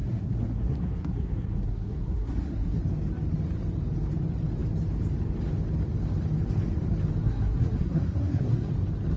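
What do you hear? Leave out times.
Airbus A320neo cabin noise during the landing rollout: a steady low rumble of the wheels on the runway and the CFM LEAP-1A engines, heard from inside the cabin beside the wing.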